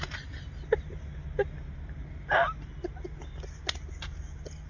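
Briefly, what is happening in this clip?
Women laughing helplessly, mostly breathless: scattered short gasps and squeaks.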